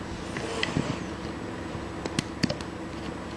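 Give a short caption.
A few scattered light clicks and taps from a plastic rubber-band loom and its hook being handled, over a steady low background hum.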